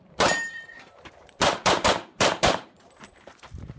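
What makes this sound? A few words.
pistol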